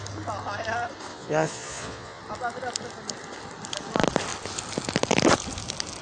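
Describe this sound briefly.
Footsteps crunching on loose gravel and stones on a steep slope.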